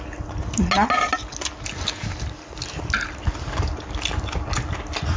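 Metal spoons and forks clicking and scraping on china plates and bowls during a meal, a run of small scattered clinks, with a short voiced hum about half a second in.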